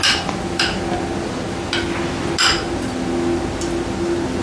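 A handful of sharp clinks of a steel spoon against a glass bowl and the rim of a metal kadhai as oil is poured into the empty pan, the loudest about two and a half seconds in.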